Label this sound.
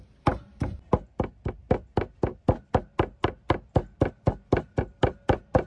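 chopping and frying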